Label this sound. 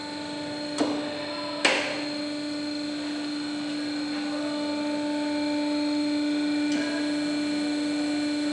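hydraulic pump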